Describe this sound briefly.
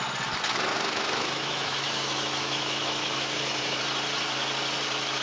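Woodland Mills HM126 bandsaw mill running, its gas engine and band blade working steadily as the head is pushed along the log through a cut.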